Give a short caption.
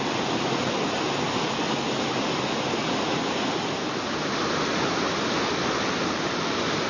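River whitewater pouring over a dam spillway and down rocky falls and rapids: a steady, dense rush of water that shifts slightly in tone a few times.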